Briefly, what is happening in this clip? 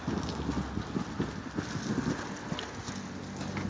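Wind rushing over the microphone of a handheld phone on a moving bicycle, with irregular knocks and rattles as the bike rolls over the concrete sidewalk's slab joints.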